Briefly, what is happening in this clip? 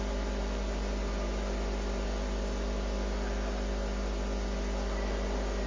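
Steady electrical mains hum with a faint even hiss.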